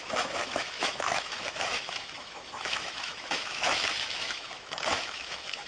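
A rooster and a duck fighting: irregular sharp wing slaps and scuffles, loudest a little past halfway.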